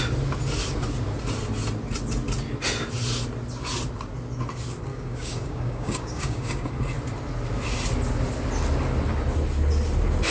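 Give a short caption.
Stiff brush scrubbing dust off the plastic housing and wiring of an opened Arno clothes iron: a run of irregular scratchy strokes.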